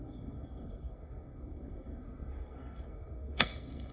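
A golf club striking the ball once, sharply, about three and a half seconds in: a short recovery shot played out of long grass from under trees. Before it, only a faint, steady outdoor background.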